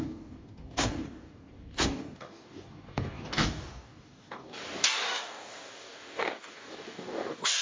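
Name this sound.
naval gun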